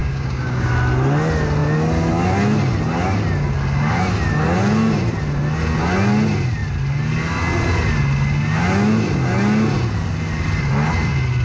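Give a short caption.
Polaris snowmobile engine running under load as the sled climbs, its pitch rising and falling again and again as the throttle is opened and eased off.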